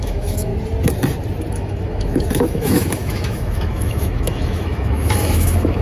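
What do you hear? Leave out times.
Wrench and socket extension working on a truck's A/C compressor mounting bolt: scattered metallic clicks and knocks.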